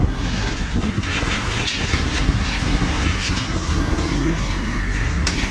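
A motorcycle riding at speed on an open road: wind buffeting the microphone over steady engine and tyre noise.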